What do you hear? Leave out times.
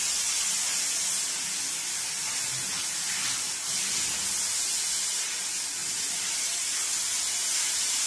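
Water hissing steadily from a hand-held hose spray nozzle onto a gum oil print in a steel sink, washing off the excess oil paint of the first layer.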